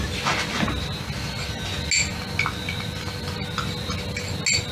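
A glass bowl clinking against the rim of a metal non-stick pan as powdered sugar is tipped and tapped out of it: one sharp clink about two seconds in, then two more close together near the end. A faint steady hum sits underneath.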